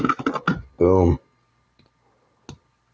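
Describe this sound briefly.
A cardboard box being cut and opened by hand: scraping, rustling and thunks of cardboard as a sleeve is slid off and the flaps are pulled open.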